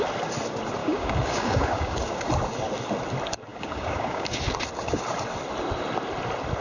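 Wind gusting over the microphone with rumbling buffets, over choppy lake waves washing and lapping around the canoe, with a brief dropout a little over three seconds in.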